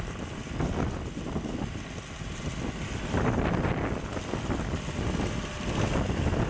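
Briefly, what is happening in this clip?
Deutz F3L1011 three-cylinder diesel engine of a LeeBoy 1000BH asphalt paver running steadily, with gusts of wind buffeting the microphone.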